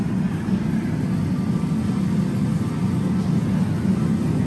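Steady, loud low rumble of a pachislot hall's background din, with no single sound standing out.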